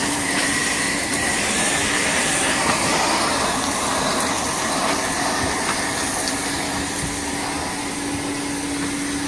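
A 110 V, 400 Hz backpack vacuum cleaner running steadily, its floor tool sucking over carpet, with an even rushing noise and a steady hum.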